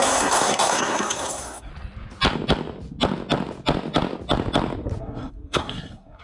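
For about two seconds a loud, rough noise fills the sound, then cuts off abruptly. After that a handgun fires a rapid string of sharp shots, mostly in quick pairs about two-thirds of a second apart, as the shooter puts two rounds on each target in a practical-shooting stage.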